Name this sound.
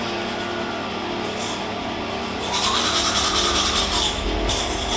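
toothbrush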